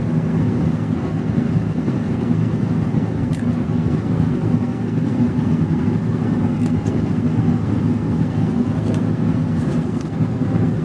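Steady low mechanical hum, like a motor or engine running in the background, with a few faint short clicks.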